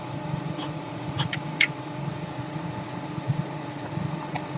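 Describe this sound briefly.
A few scattered, sharp computer mouse clicks, several coming in quick pairs, over a steady faint hum.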